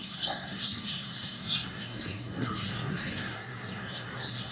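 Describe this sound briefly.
Small birds chirping constantly in quick short notes, with a few sharp clicks standing out now and then.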